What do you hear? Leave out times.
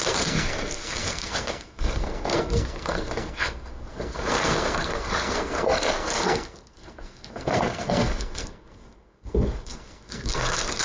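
Clicks of typing on a computer keyboard.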